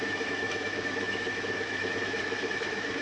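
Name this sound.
sand mixer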